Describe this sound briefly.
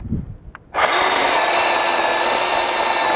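Battery-powered electric chainsaw cutting through a cherry log with a steady high-pitched motor whine.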